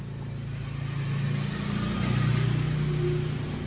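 A motor engine running, growing louder towards the middle and then fading, its pitch stepping down a little about halfway through, like a vehicle passing by.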